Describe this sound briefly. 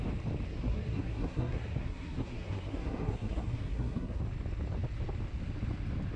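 Wind rumbling on the microphone and mountain-bike tyres rolling fast over a dry dirt singletrack, with small clicks and rattles from the bike throughout.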